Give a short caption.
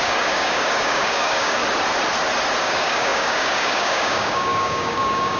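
Steady noise of machinery on a ship's flight deck, with a faint high whine.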